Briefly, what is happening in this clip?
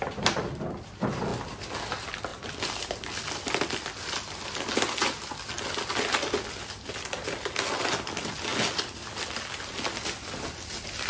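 Gift packaging being handled and unwrapped by hand: crinkly plastic and paper wrapping rustling and crackling.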